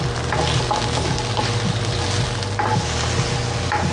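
Bell pepper pieces sizzling and crackling in hot oil in a nonstick stir-fry pan while being stirred. A spatula scrapes and knocks sharply against the pan a few times.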